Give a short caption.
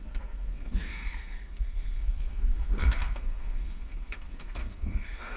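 Wind buffeting the wearable camera's microphone on a small boat at sea, a steady low rumble, with several knocks and bumps as hooked cod are hauled over the gunwale and swung aboard.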